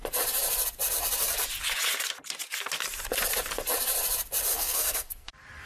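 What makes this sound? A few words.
sound effect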